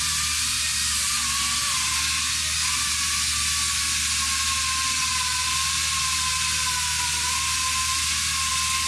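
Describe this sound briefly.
CS Unitec pneumatic concrete chain saw running while cutting into a concrete wall: a steady loud hiss of the air motor and chain, with a faint whine that sags slightly as the cut goes on.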